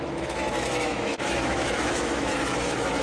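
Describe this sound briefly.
NASCAR stock cars' V8 engines at racing speed, a loud continuous drone as one car after another passes, each engine note falling in pitch as it goes by.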